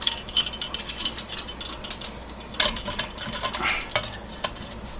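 Light metallic clicks and clinks as the brass windscreen sleeve of an Optimus Svea 123R stove is handled and fitted down over the stove, over a steady low hum.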